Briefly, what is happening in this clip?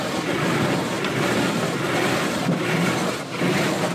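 Automatic car wash heard from inside the car: water spraying and cloth wash strips swishing over the body and glass.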